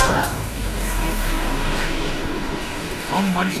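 Passenger train passing close by: a loud rush and rumble that comes in abruptly and holds steady, with a steady high tone running over it.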